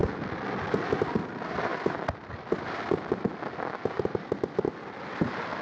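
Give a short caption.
Aerial fireworks shells bursting one after another in a dense, continuous string of sharp bangs.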